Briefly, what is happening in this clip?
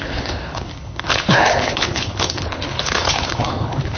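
Foil trading-card pack wrapper crinkling as it is torn open and peeled back.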